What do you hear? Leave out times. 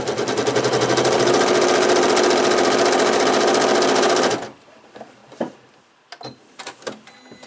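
A Janome Memory Craft 8200 computerised sewing machine stitching at speed.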